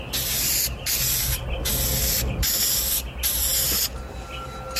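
Aerosol spray-can polyurethane being sprayed onto a wooden stool: a faint series of short hisses, about six in a row, stopping about four seconds in.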